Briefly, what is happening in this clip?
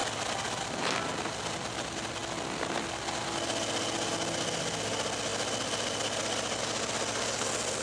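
1940 Waco biplane's engine and propeller running steadily in cruise, heard from the open cockpit with a steady rush of wind.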